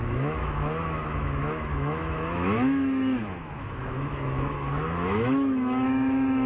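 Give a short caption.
Arctic Cat XF 8000 snowmobile's two-stroke 800 engine pulling through deep powder.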